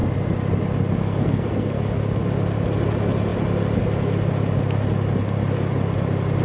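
Motorcycle engine running steadily while riding, with a low even drone and road and wind noise.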